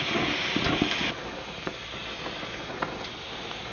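Oxy-acetylene cutting torch flame hissing steadily as it plays over a steel disc blade, with a few faint ticks. The hiss drops noticeably in level about a second in.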